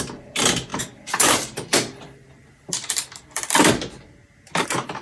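Old mechanical nickel slot machine being worked by hand: a string of separate metallic clacks and rattles from its mechanism, the loudest just under four seconds in.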